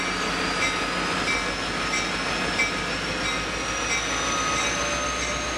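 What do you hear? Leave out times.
Coaster F40PHM2-C diesel locomotive pulling out and accelerating, its engine running steadily under load.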